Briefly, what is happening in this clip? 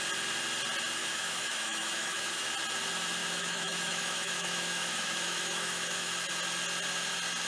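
Handheld power drill with a 5/16-inch bit running steadily as it bores through a thin generator frame panel.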